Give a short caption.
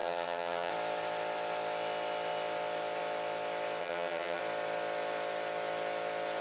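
Harbor Freight Central Pneumatic 125 PSI air compressor running steadily, pumping up its tank. The tank pressure climbs throughout, a sign that the repaired reed valve is now holding.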